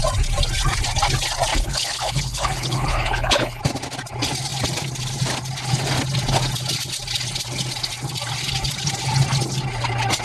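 Tap water running from a plastic faucet into a stainless steel sink, splashing over dishes as they are rinsed by hand, with a few light clinks of a glass and spoons.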